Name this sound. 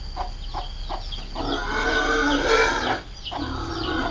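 animal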